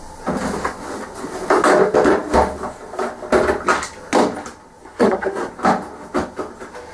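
Hand tools being rummaged through and handled, a run of irregular clinks and knocks of hard objects.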